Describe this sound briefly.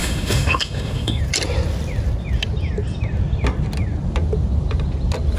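Thumb-pump oil can being worked over a chainsaw mill's bar.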